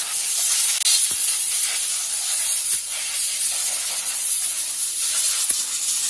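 A high-pressure jet hissing steadily and fairly loudly, a service-workshop air or water spray blowing without a break.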